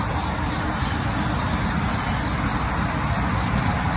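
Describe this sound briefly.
Steady, high-pitched chorus of insects chirring without a break, over faint outdoor background noise.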